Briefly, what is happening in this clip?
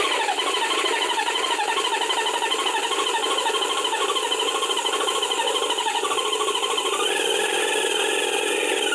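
Graco Magnum X7 airless sprayer's electric pump motor running under load, pushing paint out through the line and gun. Its whine drops in pitch as it starts.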